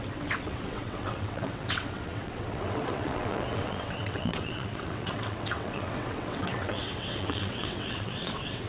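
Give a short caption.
Close-miked eating sounds: a person chewing mouthfuls of egg fried rice and mutton curry, with occasional sharp mouth clicks and lip smacks.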